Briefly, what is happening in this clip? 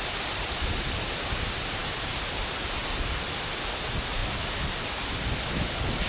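Thompson Falls, a high waterfall, plunging into its pool: a loud, steady rush of falling water with an uneven low rumble underneath.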